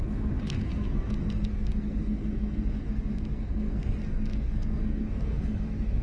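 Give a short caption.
Car interior noise while driving: a steady low engine hum and tyre rumble heard from inside the cabin.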